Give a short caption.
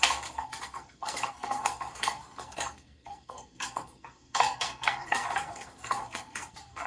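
Wooden chopstick stirring glue-and-borax slime in a cut-off plastic bottle: a rapid, irregular clicking and tapping of the stick against the plastic, with a few short pauses, as the mixture thickens.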